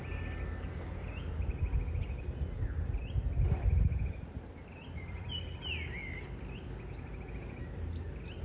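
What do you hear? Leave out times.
Distant tracked hydraulic excavator (backhoe) working.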